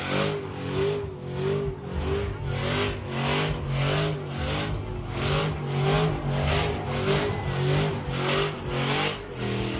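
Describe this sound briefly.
Lowered Chevrolet Silverado pickup's engine revving through a smoky burnout.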